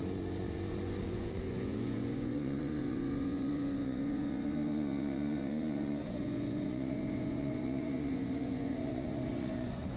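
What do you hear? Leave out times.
Motorcycle engine pulling hard.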